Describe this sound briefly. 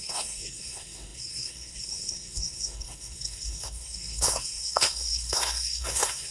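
A steady high-pitched chorus of forest insects at nightfall.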